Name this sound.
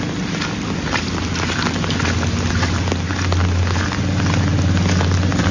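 rain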